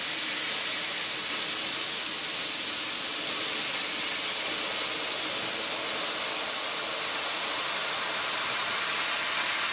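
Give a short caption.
6000 W fiber laser cutter cutting 20 mm brass plate: a steady, loud hiss of the assist-gas jet blowing molten metal out through the cut.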